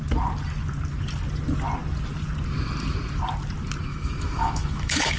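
Water lapping and trickling against a boat hull, with soft gurgles every second or so. A short burst of sharp clicks comes near the end.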